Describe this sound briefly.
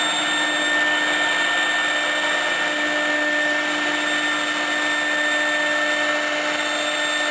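CNC router spindle running and its bit cutting a groove in an MDF board.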